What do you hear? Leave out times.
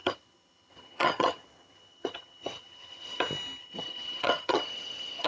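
Irregular sharp clicks and taps from a homemade Arduino-based Geiger counter board as its small push-buttons are pressed.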